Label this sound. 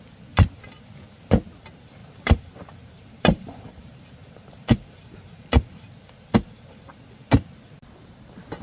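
hand tool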